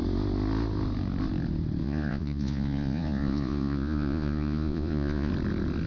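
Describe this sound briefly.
Honda CRF450X dirt bike's single-cylinder four-stroke engine running continuously under load, with a few sharp knocks from the bike over the ground.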